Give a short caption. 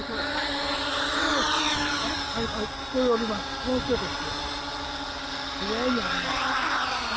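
Small home-built quadcopter's motors and propellers whining in a stack of steady tones that wobble in pitch as the throttle is worked.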